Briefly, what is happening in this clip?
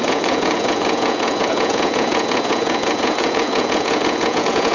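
Singer Promise 1412 electric sewing machine stitching at a steady speed, its motor and needle running in a fast, even rhythm. It is sewing a decorative spike-shaped pattern stitch.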